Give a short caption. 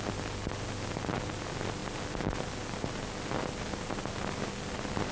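Steady hiss over a low hum, broken by irregular sharp clicks and pops, a few of them much louder than the rest. It is the surface noise of an old film soundtrack transfer.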